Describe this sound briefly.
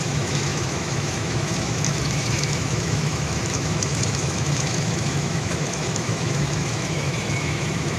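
Sliced taro root (arvi) sizzling steadily as it shallow-fries in a little oil in a wok, with light scrapes of a wooden spatula turning the slices.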